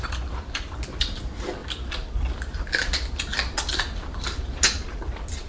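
Chopsticks and tableware clicking and clattering against bowls and plates during a seafood meal: many light, irregular clicks, with a steady low hum underneath.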